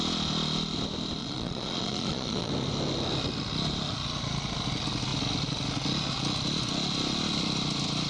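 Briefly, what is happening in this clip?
Onboard sound of a Honda CRF250X enduro motorcycle's single-cylinder four-stroke engine running on a grass trail.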